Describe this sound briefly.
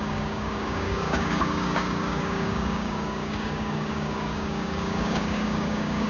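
Engine of a grapple-claw debris truck running at a steady speed.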